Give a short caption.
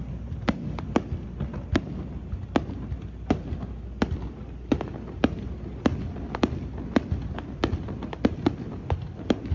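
Fireworks display.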